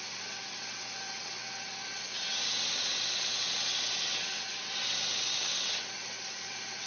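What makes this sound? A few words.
belt grinder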